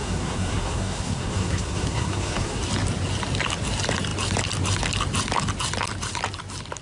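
A Shiba Inu chewing and pawing at a paper face mask: soft crinkling and small clicks that get busier about three seconds in, over a steady low hum.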